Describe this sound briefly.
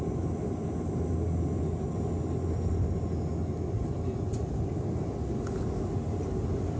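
Cabin noise of a Bombardier Dash 8 Q400 turboprop on final approach: the steady drone of its engines and propellers with a low hum.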